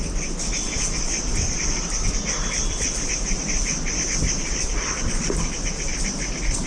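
Insects chirping in a steady, high-pitched chorus with a fast, even pulse, typical of crickets.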